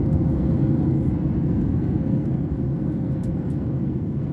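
Steady cabin noise inside a Boeing 737 MAX 8 in its climb: a deep rumble from the CFM LEAP-1B engines and the airflow, with a faint steady hum over it.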